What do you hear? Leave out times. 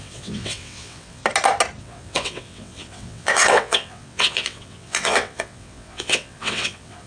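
Plastic Donga Jetty highlighters being set one by one into a clear acrylic compartment organizer: scattered clicks and clatters of plastic on hard plastic.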